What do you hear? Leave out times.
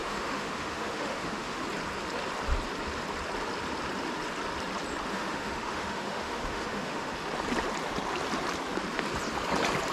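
Creek water flowing steadily over a shallow riffle, with a few brief low thumps.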